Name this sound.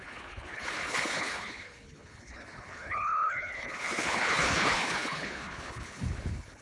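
ocean waves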